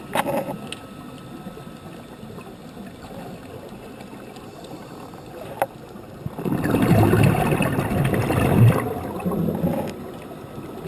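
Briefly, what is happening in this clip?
Underwater scuba breathing through a regulator: a short hiss of inhaling and bubbling rushes of exhaled air.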